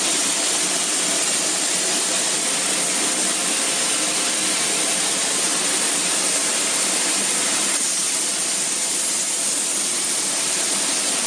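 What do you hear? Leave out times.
Spray polyurethane foam gun spraying insulation.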